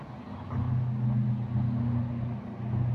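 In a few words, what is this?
vehicle engine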